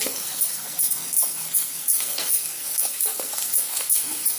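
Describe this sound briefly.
A spoon stirring and scraping thick ground masala paste as it fries in oil in an aluminium pressure cooker.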